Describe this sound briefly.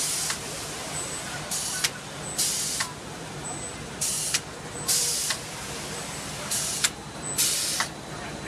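Semi-automatic cookie forming machine running.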